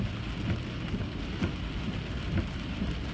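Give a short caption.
Heavy rain striking a car's roof and windshield, heard inside the moving car: a dense patter of drops over a steady low hum of engine and tyres on the wet road.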